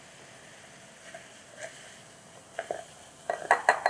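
Stainless steel measuring cup tapping against the rim of a drinking glass as baking soda is knocked into vinegar: quiet at first, a few light taps near the end, then a quick run of ringing clinks.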